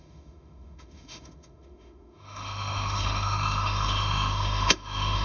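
Light handling clicks, then a JB Industries refrigeration vacuum pump starts running about two and a half seconds in with a loud, steady hum, pulling a vacuum on the mini split's line set through its yellow hose. Two sharp clicks near the end.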